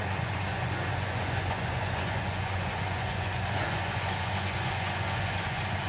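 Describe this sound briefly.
Rice combine harvester's engine running steadily as it cuts, a constant drone with a strong low hum.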